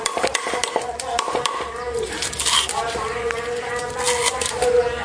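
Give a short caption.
A cleaver chopping on a wooden chopping board.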